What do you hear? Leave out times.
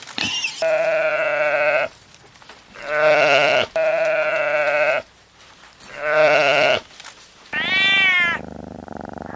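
A run of animal calls.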